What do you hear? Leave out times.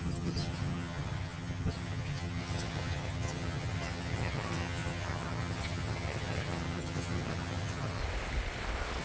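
Wind buffeting the microphone in steady gusts, with choppy water lapping around the pier.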